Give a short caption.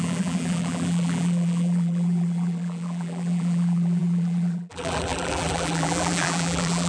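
Supercar engines in slow street traffic over several cut-together clips, among them a Lamborghini Aventador's V12 and a Ferrari 458 Italia's V8, running with a deep steady note that rises in pitch as a car pulls away.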